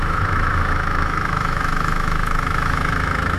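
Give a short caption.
Racing kart engine running at speed, heard from the driver's helmet-mounted camera, its pitch rising and falling with the throttle through the corners.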